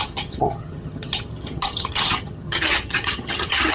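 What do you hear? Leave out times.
Plastic wrapping crinkling and rustling in a series of short bursts.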